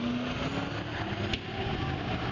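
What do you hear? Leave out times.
Several speedway saloon cars racing on a dirt oval, their engines loud and revving up and down, with overlapping pitches rising and falling as the cars pass.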